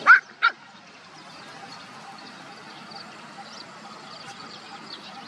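A young puppy gives two short, high-pitched yips in quick succession, about half a second apart, near the start.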